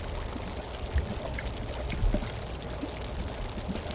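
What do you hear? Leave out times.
Boiling geothermal pool: a dense fizz of tiny bubbles popping at the surface, with deeper mud bubbling in the background.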